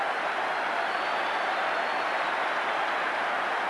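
Football stadium crowd cheering steadily after a home goal, a dense continuous wash of many voices.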